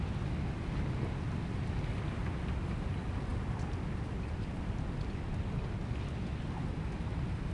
berlin, am schildhorn: havelufer - the city, the country & me: alongside havel river
water pushes small ice sheets against the "ice edge" of a frozen cove of the havel river and strong wind blows small pieces of ice over the ice of the cove
the city, the country & me: march 24, 2013